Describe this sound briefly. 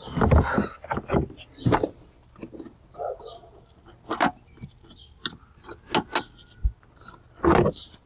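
Scattered light clicks and knocks of hard plastic interior trim and a plastic pry tool as a car's cargo-area side panel is prodded and pried at.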